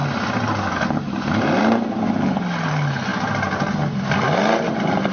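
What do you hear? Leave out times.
Bentley Bentayga's 4.0-litre twin-turbo V8, breathing through a Fi Exhaust valvetronic cat-back, revved in repeated short throttle blips.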